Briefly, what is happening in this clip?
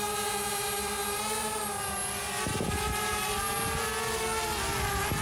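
DJI Spark quadcopter's propellers running with a steady multi-tone whine that wavers and shifts in pitch as the drone swings close overhead.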